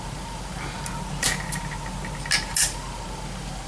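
A few short, sharp clicks as a knife cuts through hollow filled chocolate pieces on a stone board: one about one and a half seconds in, then three close together a second later, the last of them the loudest.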